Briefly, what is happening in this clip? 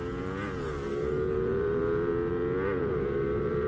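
Suzuki Smash 115's single-cylinder four-stroke engine, fitted with an aftermarket 6.0 Showa racing camshaft, pulling hard under acceleration.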